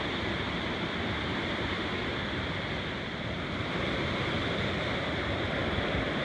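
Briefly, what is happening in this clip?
Steady rushing of a mountain creek tumbling over cascades, a constant even roar of water with no breaks.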